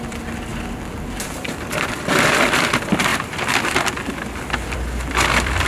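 A brown paper bag crinkling and crumpling as it is grabbed and handled, in two bursts: a longer one about two seconds in and a shorter one near the end.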